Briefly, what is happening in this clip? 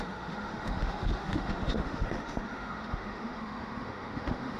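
Rental go-kart running flat out, heard from onboard.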